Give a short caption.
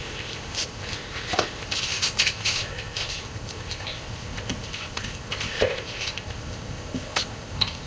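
Light metallic clicks and taps of steel feeler gauge blades being fanned out and tried in the valve lash gap between a rocker arm and the cam lobe. The clicks are irregular and come in small clusters, as the lash on the solid lifters is checked blade by blade.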